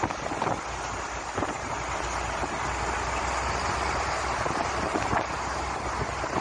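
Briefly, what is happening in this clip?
Farm machinery engines running steadily under load, with wind on the microphone.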